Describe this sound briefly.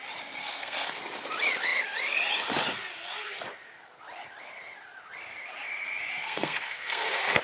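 Brushless electric motor and drivetrain of an Arrma Typhon 6S RC truggy, geared on a 12-tooth pinion, whining up and down in pitch as it is throttled on and off. Tyres scrabble on dirt.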